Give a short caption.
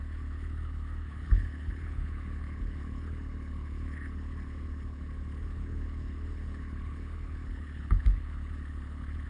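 Yamaha Nytro snowmobile's four-stroke triple engine running hard under throttle.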